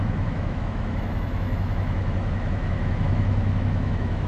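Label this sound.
diesel locomotive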